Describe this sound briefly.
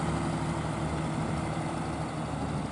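Vintage tractor engine running steadily under load as it pulls a mounted plough through stubble.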